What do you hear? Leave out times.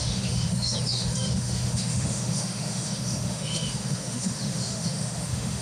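Pearly-bellied seedeater (caboclinho-branco) singing: quick, high, chirping notes in scattered clusters, over a steady thin high-pitched drone and a low hum.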